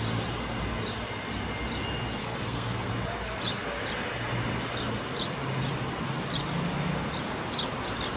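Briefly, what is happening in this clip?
Street traffic: a steady mix of passing vehicle engines and tyre noise.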